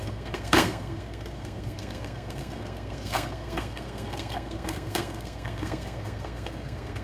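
Plastic packaging crinkling and a cardboard toy box being handled as toys are unwrapped. A few sharp crackles stand out, the loudest about half a second in, over a steady low hum.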